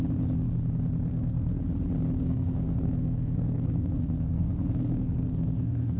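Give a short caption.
Boat's engine running steadily with a low, even hum.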